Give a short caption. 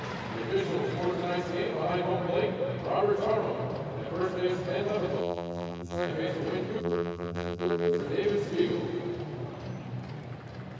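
A single voice singing over a ballpark public-address system, echoing around the stadium, with long held notes over a low, steady crowd murmur.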